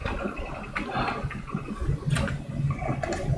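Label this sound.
computer mouse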